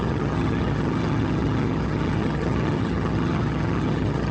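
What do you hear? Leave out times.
Briggs & Stratton single-cylinder engine on a Toro Recycler push mower running steadily on its replacement carburetor.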